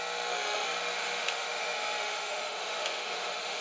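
Shortwave static hissing steadily from a HamGeek DSP-01 software defined radio's speaker in AM mode at 14 MHz, with no station tuned in. A low steady hum runs underneath, and two faint ticks come about a second and a half apart.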